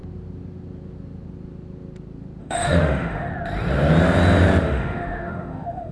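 A vehicle passing by: it comes in suddenly about two and a half seconds in, swells and then fades out over about four seconds, over a steady low hum.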